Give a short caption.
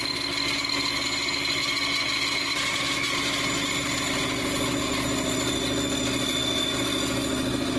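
Bandsaw running with its blade cutting through a small log, slicing a half-inch slab off the back.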